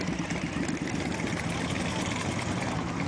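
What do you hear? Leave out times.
Several cruiser motorcycles riding past at low speed, their engines running in a steady, overlapping low drone.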